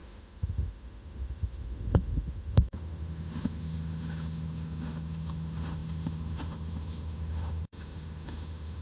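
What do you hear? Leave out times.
A horse and a raccoon chewing feed side by side: faint, irregular crunching.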